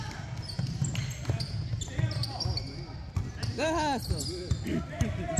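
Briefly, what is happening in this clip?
Basketball game in a gym: a ball bouncing on the hardwood court over and over, with sneakers squeaking, players and spectators calling out, and brief high rising-and-falling squeals here and there.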